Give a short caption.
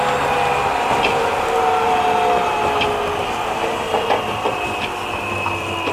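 JR 205 series electric train heard from inside the passenger car: the whine of its traction motors and gears slides slowly down in pitch as the train slows, over running rumble.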